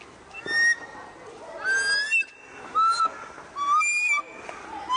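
Hand-pumped air whistle sculpture: pump handles pushed down drive air through pipes, giving a run of about five short hooting whistles, each at a different pitch.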